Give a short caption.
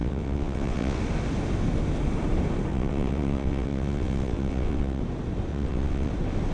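Wind rushing over the microphone in paraglider flight.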